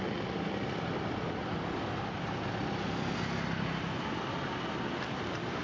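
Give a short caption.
Road traffic: container lorries and motorbikes driving past, with a steady engine drone that swells several times as vehicles go by.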